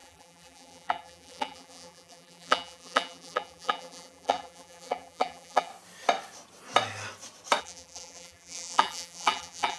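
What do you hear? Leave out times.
Knife blade ticking and scraping against a springform cake ring as it is run around the inside to loosen the cake.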